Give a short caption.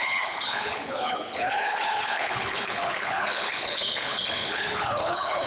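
Basketball game play in a gym: a ball bouncing on the hardwood court with repeated knocks, under the scattered calls of players and spectators in a large, reverberant hall.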